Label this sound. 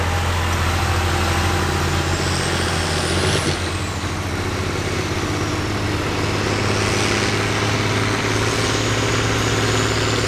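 tractor engine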